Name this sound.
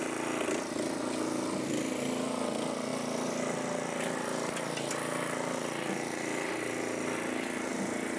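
engine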